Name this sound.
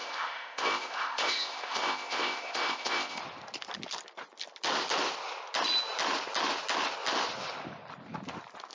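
pistol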